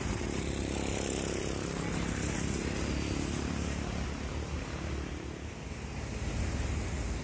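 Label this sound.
bus engine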